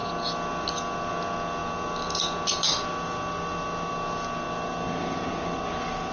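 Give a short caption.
Industrial sewing machine's motor humming steadily while the needle is stopped, with a few sharp clicks.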